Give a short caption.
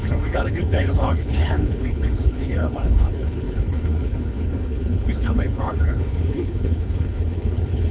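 Drag race cars launching off the line at full throttle, engine pitch climbing as they accelerate away.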